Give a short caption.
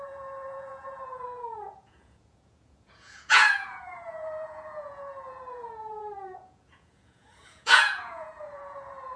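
Maltese dog howling while left home alone.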